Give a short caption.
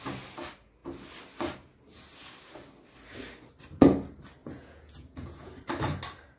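Hand kneading spinach-paste dough in a stainless steel bowl: irregular pressing and rubbing with knocks of the bowl.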